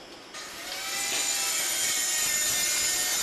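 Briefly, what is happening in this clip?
A power tool's motor whining, its pitch dipping and recovering as if under changing load.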